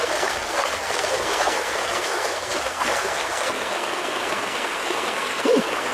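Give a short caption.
Steady rush of flowing river water, with small splashes from a person wading and groping along the riverbed.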